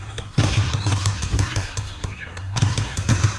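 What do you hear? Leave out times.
Speed bag being punched in fast continuous runs, the bag rebounding off its platform in a rapid drumming of thuds.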